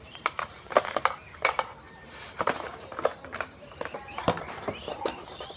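Irregular clicks and crackles of a moulded packaging tray being handled as a neckband earphone and its cable are pulled out of it.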